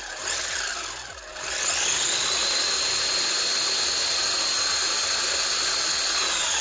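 Electric motor and drivetrain of a 1/14-scale Rlaarlo RC monster truck run from the remote: a few short throttle blips, then it spins up about one and a half seconds in to a steady high whine, which winds down near the end.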